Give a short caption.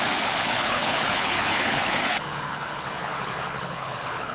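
Steady, loud road and wind noise of a car driving at speed, heard through a dashcam's microphone.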